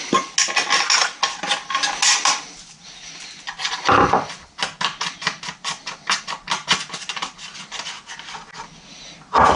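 Hard plastic tray and its bolted-on metal bracket being handled and wiggled over a bench vise: a loose run of small clicks, scrapes and rubs, with a louder knock about halfway through.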